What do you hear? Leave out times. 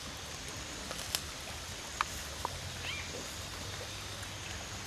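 Forest ambience.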